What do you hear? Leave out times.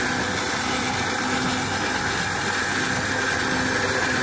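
Electric ice cream maker's motor running steadily on top of a wooden bucket packed with ice, turning the churn.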